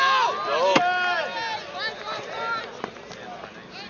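Coaches and spectators shouting and calling out over a youth lacrosse game, several voices at once, loudest at the start. A sharp knock comes about a second in and another about three seconds in.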